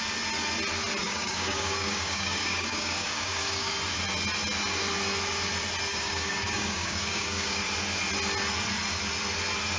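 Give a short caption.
iRobot Roomba 770 robot vacuum running, its vacuum motor and brushes giving a steady whir and hiss, with a few faint clicks.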